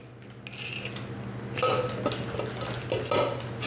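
Dry cake mix poured from its bag into a plastic sieve over a plastic bowl, with a soft rustling and hiss, then two sharp plastic knocks as the sieve is handled against the bowl, about a second and a half apart.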